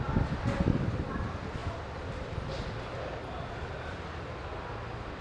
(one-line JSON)
{"title": "El Raval, Barcelone, Espagne - Joaquin Costa", "date": "2014-03-25 20:00:00", "description": "Recording of joaquin costa noises - Sony recorder", "latitude": "41.38", "longitude": "2.16", "altitude": "32", "timezone": "Europe/Madrid"}